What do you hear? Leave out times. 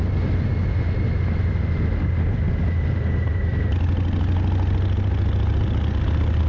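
Harley-Davidson Fat Boy 114's Milwaukee-Eight V-twin running through Vance & Hines exhaust while riding, a steady heavy low rumble with road and wind noise. The recording is overdriven from too high a mic gain, so the sound is distorted and smeared.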